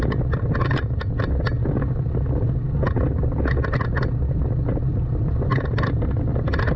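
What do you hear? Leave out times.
Car driving in city traffic: a steady low road and engine rumble.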